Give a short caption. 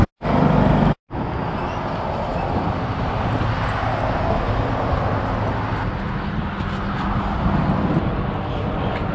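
Wind and road noise rushing over a hand-held GoPro Hero 7's microphone during a bicycle ride.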